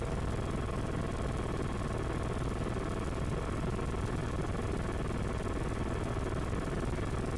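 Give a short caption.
Helicopter in flight, heard from inside the cabin: the engine and rotor run steadily, with a dense low rumble and a few steady whining tones above it.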